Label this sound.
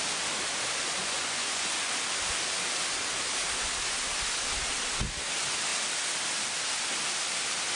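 waterfall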